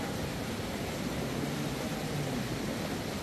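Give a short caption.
Small rocky stream running and splashing down a narrow stone channel, a steady rushing of water.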